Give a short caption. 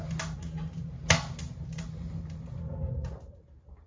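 Wood fire crackling in a small wood stove with its door open.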